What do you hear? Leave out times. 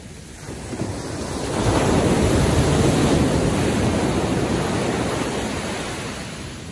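Ocean surf breaking on the shore: four waves come in, each a rising rush of noise that builds, crashes and slowly fades before the next.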